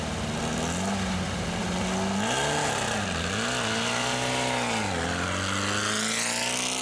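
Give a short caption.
Racing car engines accelerating hard, several cars in turn. Each engine's pitch climbs high and drops sharply at each upshift.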